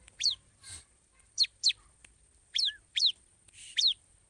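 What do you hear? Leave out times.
Bar-winged prinia (ciblek) calling: a long series of sharp, high chirps.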